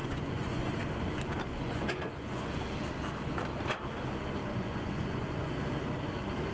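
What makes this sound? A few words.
excavator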